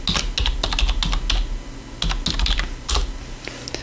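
Computer keyboard typing: a quick run of keystrokes, a short pause about two seconds in, then a few more that thin out near the end.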